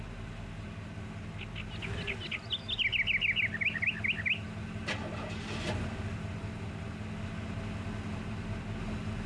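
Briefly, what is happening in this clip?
Steady low engine hum, like a vehicle idling.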